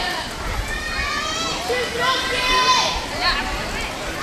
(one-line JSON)
{"title": "Jardin du Luxembourg", "date": "2010-07-29 17:15:00", "description": "Terrain de jeux, playground", "latitude": "48.85", "longitude": "2.33", "altitude": "45", "timezone": "Europe/Paris"}